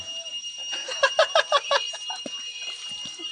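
A steady high-pitched tone runs throughout under voices, with a falling voice at the start and a quick run of short pitched sounds about a half to one and a half seconds in.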